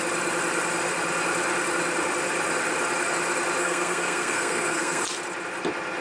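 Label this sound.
milling machine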